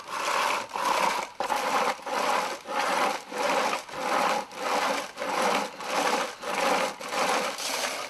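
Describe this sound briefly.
Stone rubbing against a lacquered bowl spinning on a foot-worked lathe, polishing the hardened coats of lacquer plaster smooth.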